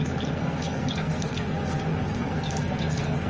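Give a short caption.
Kitchen tap running steadily into a sink, with light clicks and taps scattered through it and a low steady hum underneath.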